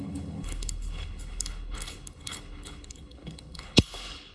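Diagonal side-cutting pliers scraping and clicking against a wire's plastic insulation as the wire is pulled through the jaws to strip it, with one sharp snap about four seconds in.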